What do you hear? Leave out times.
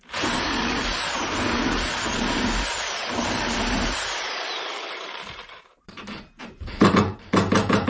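Cordless reciprocating saw cutting through wooden cabin framing.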